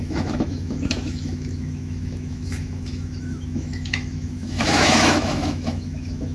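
Cat nosing and pawing at a plush-and-plastic Santa chimney-climbing toy: scattered faint taps and rustles, with one louder scraping rustle about four and a half seconds in.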